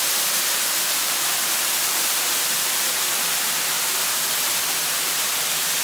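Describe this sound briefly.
Steady rush of a stream cascading over rocks in a narrow gorge, an even water noise that grows slowly fainter.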